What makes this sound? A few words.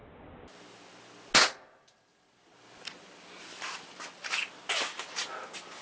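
air rifle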